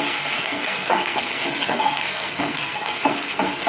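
Chopped garlic and green chillies sizzling in hot oil in a nonstick pan, stirred with a wooden spatula in repeated short scraping strokes.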